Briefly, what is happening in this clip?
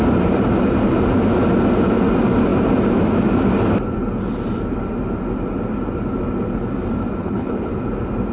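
Steady rumble of highway traffic and road noise.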